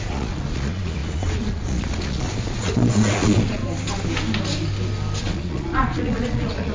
An old man who can write asks for help.
Saint-Gilles, Belgium, 14 December 2011